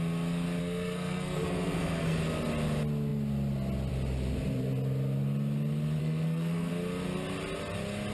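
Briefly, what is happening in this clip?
Subaru race car's engine heard loud inside the stripped, roll-caged cabin under hard driving, its pitch holding, stepping down and climbing again as it revs through the gears.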